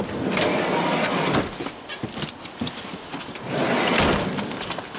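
A minivan's sliding side door and a person climbing in: rustling and knocks, then one loud thud about four seconds in as the door shuts.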